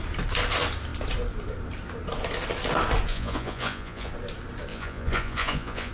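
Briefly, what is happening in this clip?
Basketball trading card packs being opened by hand: plastic pack wrappers crinkling and tearing, with light clicks of cards and cardboard being handled.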